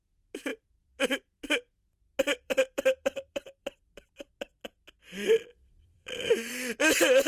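A man's voice in a run of short, choked outbursts that come faster through the middle, then a longer cry about five and a half seconds in and a long, strained wail near the end.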